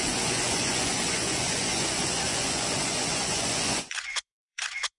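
Waterfall rushing over rock, a steady even noise. Near the end it is chopped into a few short bits with dead silence between them.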